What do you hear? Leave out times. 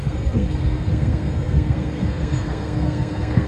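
McDonnell Douglas MD-11 trijet freighter's engines running as the jet rolls slowly along the runway: a steady low rumble with a faint steady hum above it.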